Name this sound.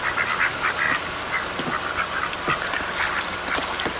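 duck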